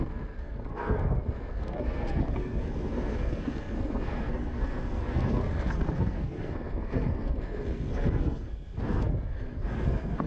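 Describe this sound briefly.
Mountain bike ridden fast over a dirt trail: tyres rumbling on the ground and the bike rattling with many small knocks over bumps, with wind buffeting the microphone.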